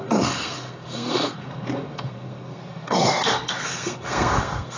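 A man's forceful breaths and grunts of effort, four short blasts, as he pushes through reps of an all-out weightlifting set. A steady low hum runs underneath.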